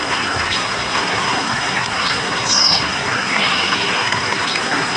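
Water running and trickling steadily over rocks in a shallow stream. About halfway through, a bird gives one short, high chirp that slides downward.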